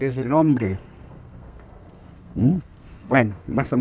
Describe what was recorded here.
Cholula, Couvent de l'Archange Gabriel, En déambulant dans le jardin, rencontre impromptue avec Isaac.